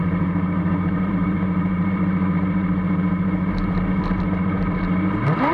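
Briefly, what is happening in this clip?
Formula Student race car's engine heard from the cockpit, running at a steady speed at low pace.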